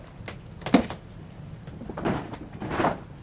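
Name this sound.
rooster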